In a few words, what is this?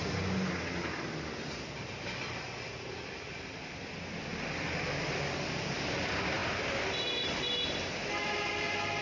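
vehicle horn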